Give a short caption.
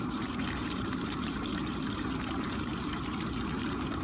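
Steady bubbling of air rising from submerged aeration hoses and breaking the surface of a fish pond, driven by an air compressor or blower.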